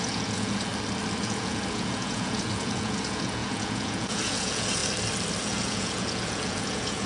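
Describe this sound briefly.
Floured chicken pieces deep-frying in a pot of hot oil.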